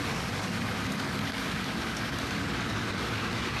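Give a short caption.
Model freight train rolling past, its metal wheels on the track making a steady, even hiss.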